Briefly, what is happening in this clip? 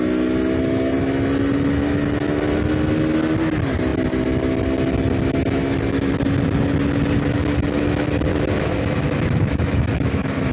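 Motorcycle engine under acceleration, its pitch rising.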